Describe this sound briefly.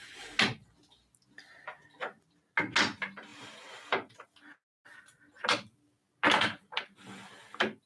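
Wooden tama bobbins clacking and knocking against each other and the wooden rails of a takadai braiding stand as threads are passed over and under. The knocks come in irregular clusters.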